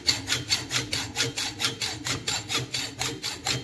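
Hand hacksaw cutting through a steel door hinge clamped in a vise, in quick, even back-and-forth strokes of about four a second.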